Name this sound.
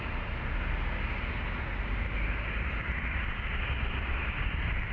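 jet engine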